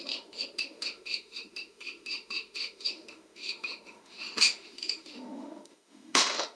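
A spanner working the hex nut of a guitar tuner on the headstock, giving a quick, even run of small metal clicks, about four a second. There is a sharper click about four seconds in and a short, louder noise near the end.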